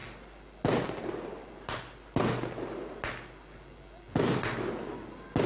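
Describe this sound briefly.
Fireworks exploding overhead.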